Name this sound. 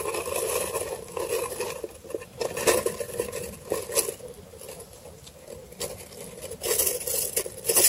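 rustling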